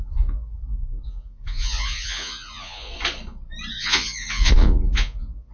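A door being opened and shut: a swish of movement, then a loud thump as it closes, just before four and a half seconds in, followed by a latch click.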